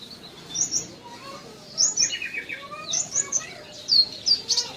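Purple-throated sunbird singing: sharp, high, down-hooked chirps in quick clusters of two or three, with a short, rapid trill of lower notes about halfway through.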